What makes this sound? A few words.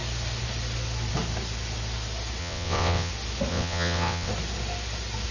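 frying food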